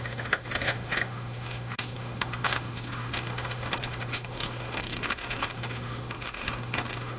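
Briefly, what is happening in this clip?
Light metallic clicks and ticks of small steel cap screws and an Allen key working against an aluminium ball-screw bearing plate as it is bolted on, irregular throughout, over a steady low hum.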